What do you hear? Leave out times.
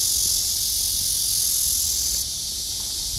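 A chorus of cicadas buzzing in a steady, dense, high-pitched hiss.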